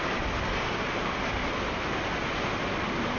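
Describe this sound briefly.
Steady, loud rushing hiss of eatery background noise, with faint indistinct voices of other diners underneath.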